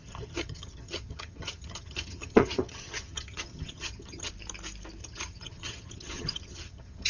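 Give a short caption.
Close-miked eating sounds from two people eating rice and chicken curry by hand: chewing and mouth smacks, with fingers squishing and mixing rice on the plates. Many short clicks come irregularly throughout, over a steady low hum.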